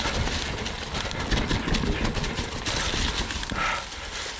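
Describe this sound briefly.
Mountain bike (Ibis Ripmo) clattering over a rocky trail while being ridden: tyres, suspension and frame knocking and rattling in a dense, irregular run of impacts over a low rumble.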